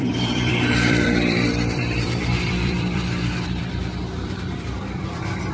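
A motor vehicle's engine running steadily, a low even hum.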